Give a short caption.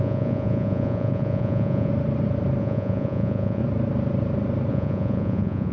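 Honda Rebel 500's parallel-twin engine running at a steady cruise in fourth gear at about 38 mph.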